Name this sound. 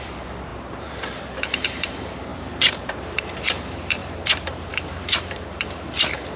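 knife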